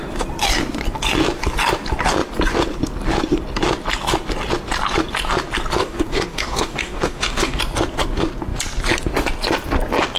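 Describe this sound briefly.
Close-miked crunching and chewing of whole raw shallots coated in chili sauce: a dense run of crisp bites and chews.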